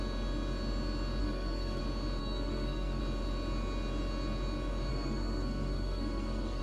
Soundscapes > Urban
A recording of the outside of a factory on a road.
recording, ambience